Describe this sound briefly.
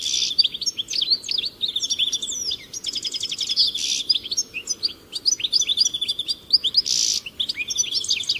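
European goldfinch (Carduelis carduelis) singing.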